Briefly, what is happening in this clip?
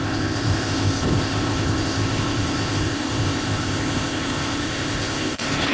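Automatic button-feeding button-attaching sewing machine at work with its button feeder.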